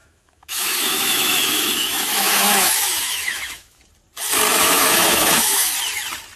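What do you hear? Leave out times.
Huing 4-inch battery-powered mini chainsaw cutting wood in three bursts, its motor winding down with a falling whine after each. A single sharp click comes between the first two bursts.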